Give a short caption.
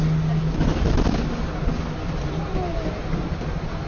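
Bus engine running with a steady low hum and road rumble inside the passenger cabin.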